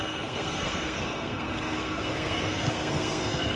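A steady engine drone, even in level throughout, with a faint high whine running through it.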